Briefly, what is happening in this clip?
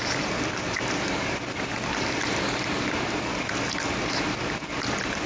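A mother dog working over her newborn puppies with wet clicking mouth sounds.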